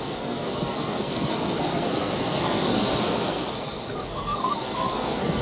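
Small waves breaking and washing up a sandy shore, the surf swelling and easing, with a faint distant voice from the beach about two-thirds of the way in.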